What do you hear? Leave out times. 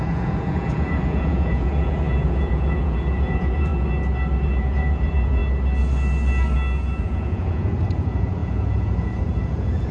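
Metra bilevel commuter train standing at the platform: a steady low hum with several constant high-pitched whines over it.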